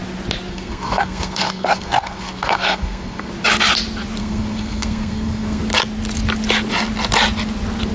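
Large kitchen knife chopping a whole trout into steaks on a bamboo cutting board: an irregular series of sharp cracks and knocks as the blade goes through the fish and strikes the board.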